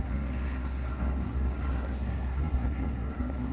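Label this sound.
reversing alarm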